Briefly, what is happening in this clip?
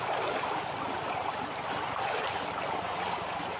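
Steady rush of flowing stream water, with louder bursts of splashing a few times as a man bathes in it.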